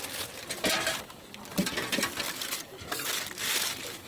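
Thin plastic sheet crinkling and rustling in uneven bursts as it is pulled off the top of a large aluminium pot of hotteok dough.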